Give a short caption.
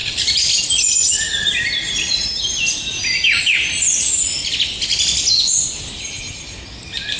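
Several songbirds singing at once.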